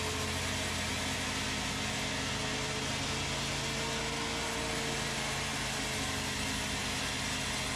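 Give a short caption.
Large sawmill band saw ripping lengthwise through a long teak log: a loud, steady mix of motor hum and the rasp of the blade in wood.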